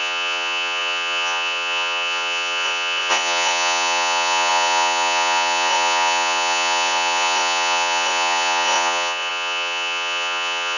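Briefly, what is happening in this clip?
Milling machine cutting a metal block with an end mill: a steady high tone from the running spindle.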